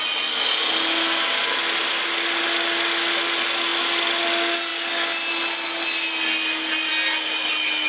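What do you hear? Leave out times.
Portable 10-inch benchtop table saw running at full speed with a steady whine, cutting through the sides of a wooden box one side after another; the whine dips briefly as the blade takes each cut.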